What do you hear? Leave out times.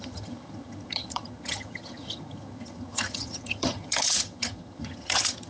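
Clear slime full of star glitter being pressed and poked with the fingers, giving sharp clicking pops. There is a quick cluster of pops a little into the sound and a few scattered ones.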